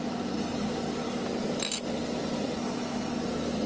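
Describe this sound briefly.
Pork sisig sizzling in oil in a frying pan, an even hiss over a steady low hum.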